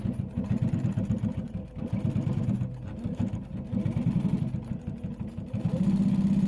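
Juki LU-1560N two-needle walking-foot industrial sewing machine stitching through leather hide and webbing binding: a fast, even run of needle strokes with a couple of brief slowdowns. It runs loudest near the end, then stops abruptly.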